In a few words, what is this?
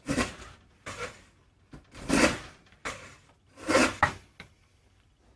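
plow plane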